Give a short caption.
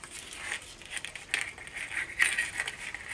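Irregular light clicks and clinks of a small wire fishing rig's snap swivels, beads and spinner blade being handled and clipped together on a tabletop, with short bursts of scratchy rustling.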